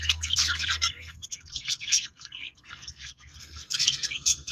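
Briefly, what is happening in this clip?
Zebra finches in a nest pot giving a dense run of rapid, raspy calls without pause.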